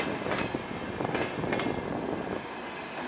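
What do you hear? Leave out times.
Russian Railways passenger coaches rolling past as the train pulls away, gathering speed. The wheels click irregularly over the rail joints, and the rolling noise grows steadily louder.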